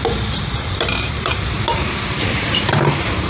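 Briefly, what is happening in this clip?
Wooden hammer handle tapping a piston down through a ring compressor into a cylinder bore of a Suzuki Alto three-cylinder engine block. The taps are sharp and come in two quick runs with a pause between them.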